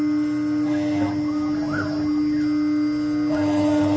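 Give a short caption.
ACUT-6090 desktop CNC router running a cut: a steady, loud humming tone from the spindle.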